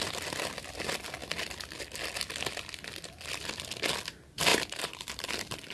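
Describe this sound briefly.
Clear plastic packaging crinkling and crackling as a small squishy toy is pushed back into it.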